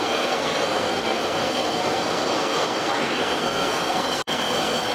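Loud, steady sizzling hiss of batter fritters deep-frying in hot oil in a kadai over a gas burner, cut off by two brief gaps near the end.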